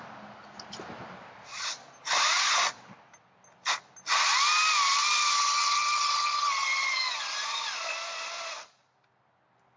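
Battery-powered Stihl electric chainsaw: a few short blips of the trigger, then a run of about four and a half seconds cutting into a fallen log. Its motor whine steps down in pitch near the end, and it stops abruptly.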